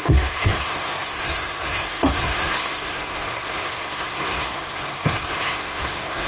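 Sliced chicken breast sizzling in oil and sauce in a frying pan as it is stir-fried with a wooden spatula: a steady hiss, with a few short knocks of the spatula against the pan.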